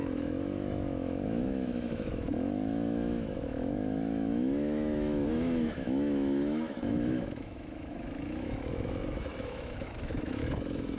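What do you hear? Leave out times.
Dirt bike engines revving up and down hard under load on a steep, rocky hill climb.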